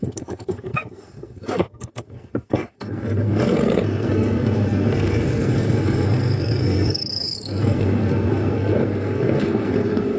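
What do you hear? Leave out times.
Wood lathe running with sandpaper held against the spinning ash, mahogany and walnut bowl blank, a steady hiss over the motor hum.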